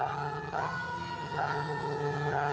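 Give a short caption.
Fire engine siren.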